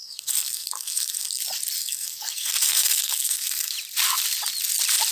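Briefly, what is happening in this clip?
Hen clucking in short soft notes while her chicks peep in high chirps, with loud crunching of dry leaf litter several times.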